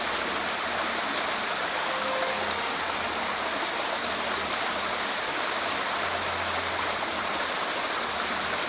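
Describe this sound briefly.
Small woodland waterfall spilling over a rock ledge onto stones: a steady, even rush of running water.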